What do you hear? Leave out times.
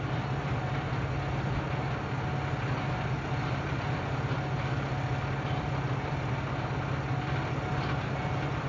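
Diesel railcar's engine idling steadily at a standstill, a continuous low hum.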